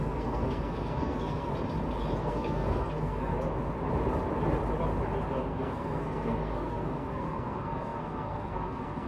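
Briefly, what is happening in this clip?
CAF Civia commuter electric multiple unit running between stations, heard from inside a passenger car: a steady rolling rumble on the rails with the steady whine of its Siemens traction inverters.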